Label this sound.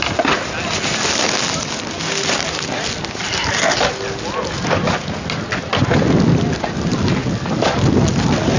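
voices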